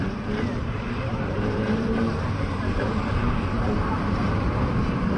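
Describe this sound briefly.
Several classic banger racing cars' engines racing together, their pitch rising and falling as the cars accelerate and lift off through the bends.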